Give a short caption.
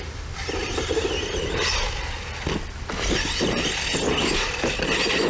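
Arrma Notorious 6S RC stunt truck's brushless electric drivetrain running hard in repeated surges, its tires spinning and spraying loose dirt with short crunching hits, as it climbs a steep dirt pile.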